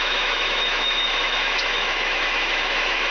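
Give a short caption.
Cessna Citation's twin turbofan engines at takeoff power on the takeoff roll, heard from inside the cockpit.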